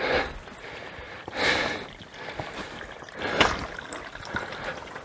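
Footsteps walking through a shallow creek bed, three louder steps among softer ones, with faint water sound.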